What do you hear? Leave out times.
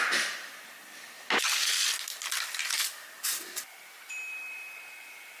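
Crinkling and rustling of something being handled, with scattered clicks and knocks.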